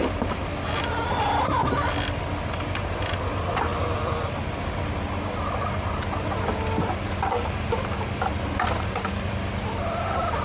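Sharp knocks and clatters of a plastic water pan being set back in place at the base of a chicken coop, over a steady low hum, with hens clucking faintly near the start and again near the end.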